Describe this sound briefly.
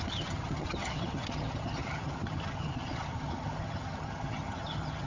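Hoofbeats of a horse cantering on a grass jumping course, an uneven run of dull thuds.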